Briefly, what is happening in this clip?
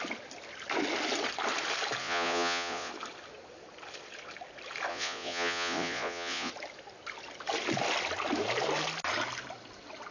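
Water splashing in irregular bursts, with trickling in the quieter stretches.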